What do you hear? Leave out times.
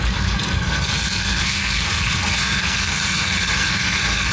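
Ginger-garlic paste sizzling in hot oil in a kadhai as it is stirred with a wooden spatula.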